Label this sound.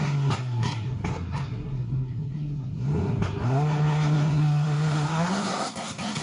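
car engine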